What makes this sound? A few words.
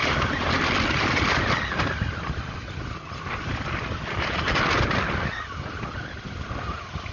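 motor scooter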